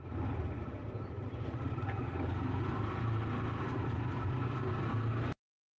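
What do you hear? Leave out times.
A motor vehicle's engine running steadily, heard from inside the vehicle, in stretches that cut off abruptly into brief silences. The last two stretches are quieter.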